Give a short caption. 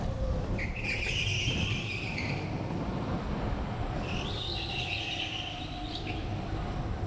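Electric go-kart motor whining, its pitch rising and falling with speed, over a steady rumble from the kart on the track. Short bursts of tyre squeal come about half a dozen times as the kart goes through corners.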